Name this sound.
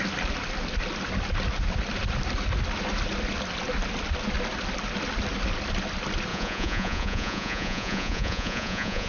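duck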